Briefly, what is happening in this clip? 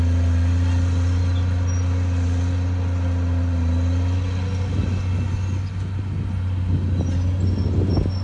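Heavy diesel construction machinery running: a steady low engine drone that grows louder.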